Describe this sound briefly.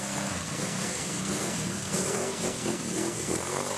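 ATV engines revving up and falling back again and again as the quads plough through shallow water, with the splash of spray thrown up by the tyres.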